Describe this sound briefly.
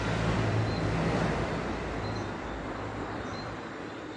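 A motor vehicle passing by.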